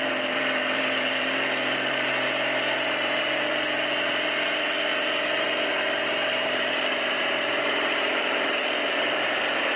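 Diesel farm tractor engine running under heavy load at a steady pitch while pulling a weight-transfer sled.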